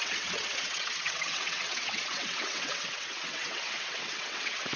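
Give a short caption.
Steady rush of floodwater running and trickling through a flooded lane, with light splashing.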